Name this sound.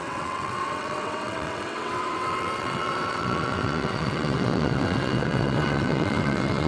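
electric motorcycle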